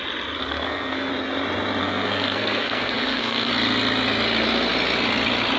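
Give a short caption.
Cars driving past on a wet, slushy road: tyre noise and engine rumble swell to a peak and fade away.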